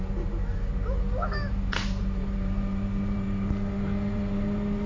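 A steady hum at several fixed pitches runs throughout, like a distant engine. Over it come a short wavering call about a second in and a single sharp swish or crack about two seconds in.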